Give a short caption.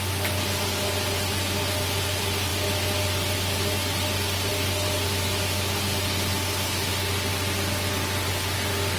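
Steady low machine hum with an even hiss and a few faint steady tones above it, unchanging throughout.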